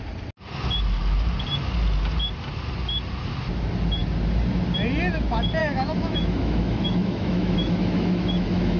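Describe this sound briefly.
Container lorry's diesel engine running steadily from inside the cab as the truck moves off.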